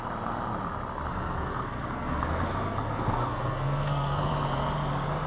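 Off-road 4x4's engine running as the vehicle drives past close by, growing gradually louder, with its pitch rising a little about three and a half seconds in.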